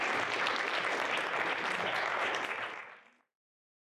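Audience applauding, many hands clapping together, fading out about three seconds in.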